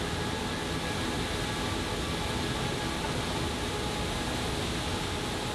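Tall waterfall plunging into a rock pool: a steady rush of falling water.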